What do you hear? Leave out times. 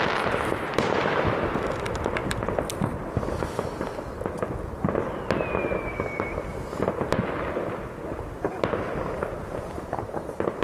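Fireworks going off all over a town at night: a constant rumble of distant bangs with sharper single reports scattered throughout.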